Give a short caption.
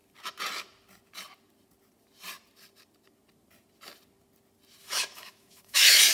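Pencil writing on a paper worksheet lying on a hard worktop: short scratchy strokes in scattered spells.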